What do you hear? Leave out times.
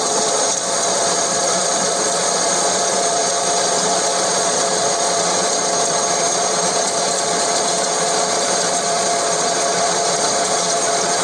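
TOS SN63B lathe under a turning cut on a steel wheel hub, a carbide insert cutting steadily. The machining noise holds even throughout, with a constant whine from the running machine.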